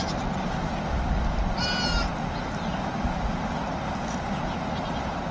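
Goat bleating: one clear wavering high-pitched bleat about one and a half seconds in, with the end of another right at the start, over a steady low background noise.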